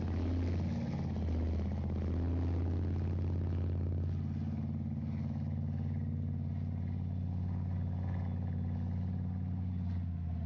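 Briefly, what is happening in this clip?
Main battle tank driving across a field: a loud, deep engine drone with its running gear.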